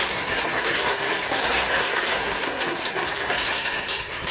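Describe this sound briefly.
Steel shop crane being wheeled across a concrete floor: casters rolling and the frame rattling and clanking.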